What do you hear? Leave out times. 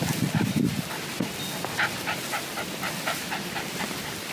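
Six-week-old Scottish terrier puppies at play.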